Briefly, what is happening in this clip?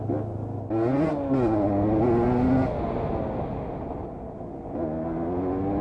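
Dirt bike engine heard up close from the rider's camera, revving up and down in repeated rising and falling sweeps while riding.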